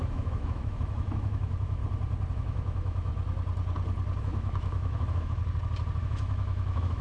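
Honda Transalp XL700V's V-twin engine running steadily at low road speed, a deep, even drone with no revving.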